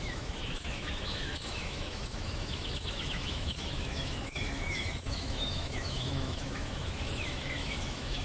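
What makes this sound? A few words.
birds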